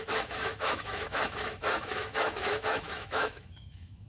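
Small hand saw cutting through a wooden rake handle in steady back-and-forth strokes, about two a second, stopping about three and a half seconds in.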